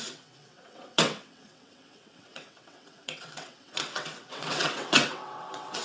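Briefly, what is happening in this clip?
Desktop printer at work: clicks and knocks of its mechanism.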